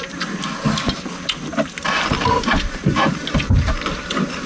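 People eating by hand from metal plates: scattered short crunches and clicks of food and fingers against the plates. There is a low thump a little before the end and a sharper crackle near the end.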